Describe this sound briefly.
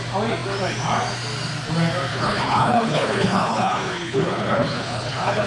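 Pit-area background: several people talking over a steady low hum, with repeated short rising whines of electric RC cars on the track.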